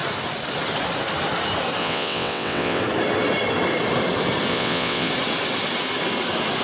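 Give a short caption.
Hr1 'Ukko-Pekka' steam locomotive no. 1009 and its train of vintage carriages rolling slowly past as it arrives at a station, wheels clacking over rail joints.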